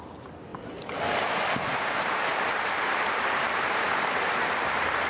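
A sharp knock about a second in, then a crowd breaks into steady applause that continues.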